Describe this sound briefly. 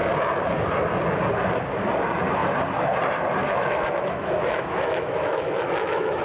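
Twin Pratt & Whitney F100 turbofan engines of a JASDF F-15J Eagle fighter flying a display pass: a loud, continuous jet roar whose tone sweeps slowly up and down, with a phasing quality.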